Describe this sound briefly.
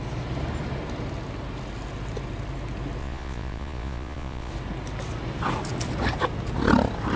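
American bison grunting: a low rumbling.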